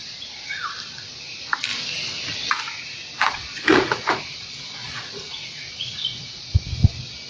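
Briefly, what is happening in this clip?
An SMK Twister full-face helmet being handled and turned over.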